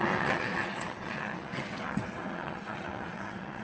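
Oxy-fuel torch flame hissing steadily while it heats a 3/8 steel bar in a vise. It is louder for about the first second, then settles quieter.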